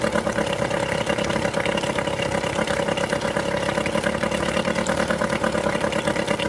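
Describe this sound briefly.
1991 Evinrude 3 hp twin-cylinder two-stroke outboard running steadily after a cold start following ten years in storage.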